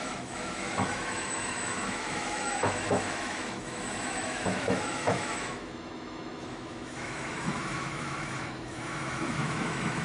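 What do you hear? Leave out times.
Hardinge 710 XV vertical machining center's table traversing on its axes under power: a servo and ball-screw whine that sweeps up and down in pitch as the axis speeds up and slows.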